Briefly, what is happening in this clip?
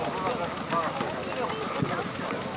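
Scattered voices and shouts of spectators and players.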